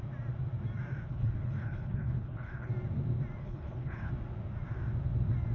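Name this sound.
bird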